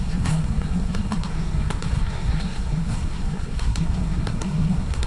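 Computer keyboard keys and mouse buttons clicking in scattered, irregular taps over a steady low hum.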